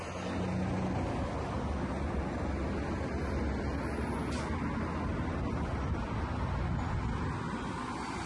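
Road traffic on a wide multi-lane avenue: a steady rush of passing cars' tyres and engines.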